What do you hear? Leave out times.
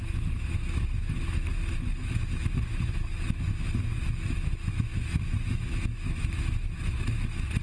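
A motorboat running steadily underway, its engine drone mixed with wind rushing over the microphone.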